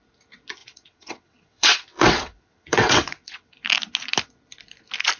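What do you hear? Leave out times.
Plastic packaging on a case of sealing-wax beads being unwrapped and torn open, in irregular crinkles and crackles with a few sharp snaps.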